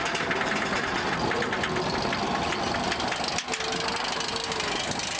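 Roller coaster train being hauled up the chain lift hill: rapid, steady clicking of the lift chain and anti-rollback ratchet over a mechanical rattle and rumble, with a brief break about three and a half seconds in.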